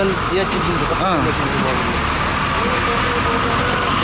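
Roadside street noise: a steady hum of vehicle engines and traffic, with a few scattered voices, the clearest near the start and about a second in.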